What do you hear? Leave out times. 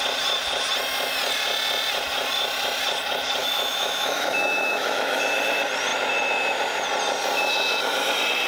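1/14-scale RC wheel loader's sound module playing a simulated diesel engine, revving up and down as the loader drives and works its bucket.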